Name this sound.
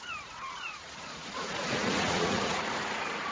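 sea waves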